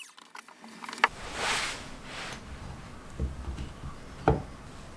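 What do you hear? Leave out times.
Workshop tool noises on wood.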